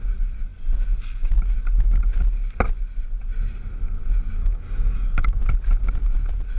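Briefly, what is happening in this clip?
Mountain bike riding down a rough, stony track, heard through a bike-mounted action camera. Steady wind noise buffets the microphone, and continual irregular rattles and knocks come from the bike and camera mount jolting over the bumps.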